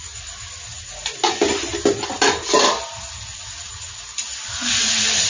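A metal ladle stirring masala in a steel kadai, knocking against the pan a few times between about one and a half and three seconds in. About five seconds in, a loud sizzle starts as the masala fries in the hot oil.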